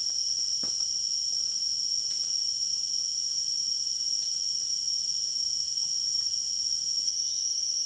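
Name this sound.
insects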